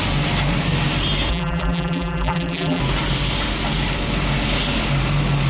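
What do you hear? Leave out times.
Light handling sounds as rolled, batter-coated colocasia leaves are laid into a perforated aluminium steamer plate, with three sharp knocks against the metal spread through. Under them runs a steady hiss with a low hum.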